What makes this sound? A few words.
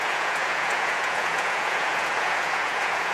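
audience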